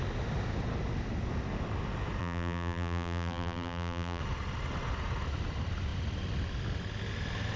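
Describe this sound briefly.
KTM 1290 Super Adventure's V-twin engine running on the move, its pitch rising and falling as the rider rolls on and off the throttle, over a steady rush of noise.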